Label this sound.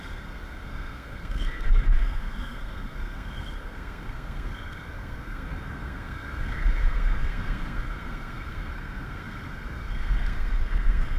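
surf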